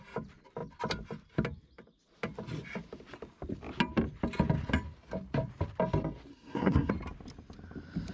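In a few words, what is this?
kayak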